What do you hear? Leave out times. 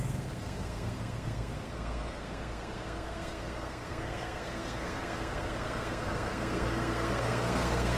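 Road traffic: motor vehicles passing close by, with a low engine and tyre rumble.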